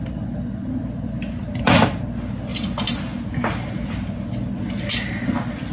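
Metal kitchen tongs clacking and knocking against a pot as meat and bacon are moved into it: a handful of sharp clicks, the loudest about one and a half seconds in, over a faint low hum.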